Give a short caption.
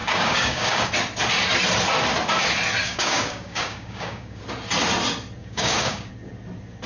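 Metal baking tray and other kitchenware clattering and knocking as they are put away in a cupboard.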